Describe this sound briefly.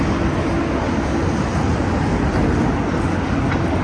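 Steady city street noise: a low rumble of traffic with a constant engine hum underneath and no distinct events standing out.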